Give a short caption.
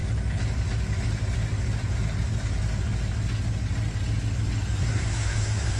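Carbureted Chevrolet engine of a 1987 K10 pickup idling steadily after a head gasket replacement.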